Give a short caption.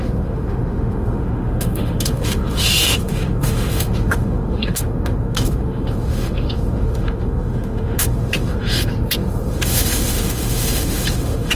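A person biting and chewing consommé-dipped birria tacos with fried tortillas: wet chewing with scattered crunches and clicks, over a steady low hum inside a car's cabin.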